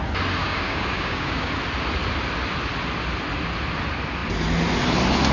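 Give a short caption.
Town street ambience.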